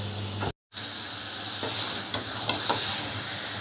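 Potato chunks in spice paste sizzling in a hot metal pan while a spatula stirs them, with light scrapes and taps against the pan. The sound cuts out briefly about a second in.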